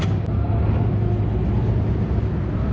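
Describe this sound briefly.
Steady low outdoor background rumble.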